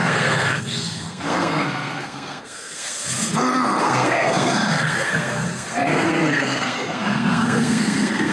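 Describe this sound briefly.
Loud, rough roaring voicing a costumed dragon in a live performance.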